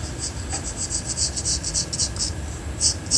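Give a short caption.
Pencil scratching on paper in short, faint sketching strokes.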